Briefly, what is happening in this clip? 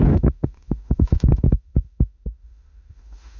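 Footsteps on the forest floor and thumps from a handheld camera as someone walks through brush.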